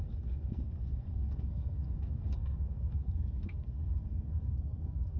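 Steady low rumble of road and engine noise inside a moving 1997 Dodge Roadtrek camper van, with a few light clicks and rattles from loose things in the cabin.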